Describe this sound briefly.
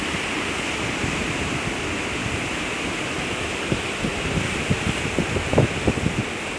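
Wind buffeting the microphone in gusts over a steady rush of ocean surf.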